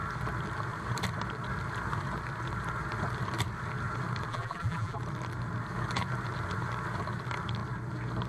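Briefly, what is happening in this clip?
Dishwasher wash cycle heard from inside the tub through a waterproof camera housing: water spraying and splashing over the dishes on top of the pump motor's steady hum, with scattered sharp ticks.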